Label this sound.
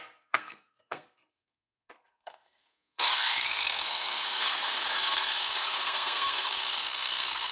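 power saw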